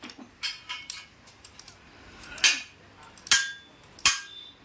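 Hammer blows on steel truck leaf-spring blades during spring setting. A few light taps are followed by three heavy ringing strikes a little under a second apart in the second half.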